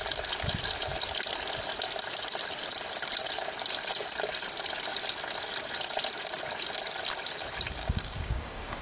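Thin streams of water trickling off a mossy rock ledge, splashing and dripping steadily; the sound drops away near the end.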